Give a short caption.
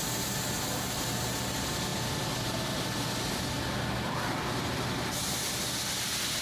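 Machinery running steadily.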